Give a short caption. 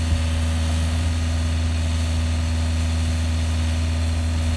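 Diesel engine of a 5.5-tonne Hitachi mini excavator running steadily under load as it works a five-finger grapple and rotator.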